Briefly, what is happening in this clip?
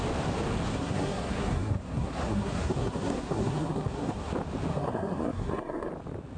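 Sea surf washing onto a sandy beach, with wind buffeting the microphone.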